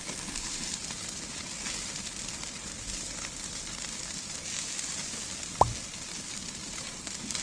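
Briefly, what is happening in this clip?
Tomahawk steak sizzling over hot charcoal in its final crisping sear, basted with garlic butter.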